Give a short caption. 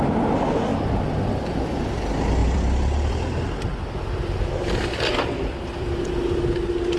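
Wind rushing over a chest-mounted action camera's microphone while cycling along a busy road, with car traffic passing.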